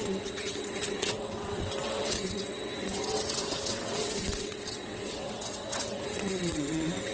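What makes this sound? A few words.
vacuum cleaner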